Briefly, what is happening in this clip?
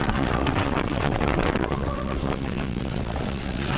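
Wind buffeting the microphone of a camera riding a Mack Rides roller coaster train at speed: a loud, steady rushing noise.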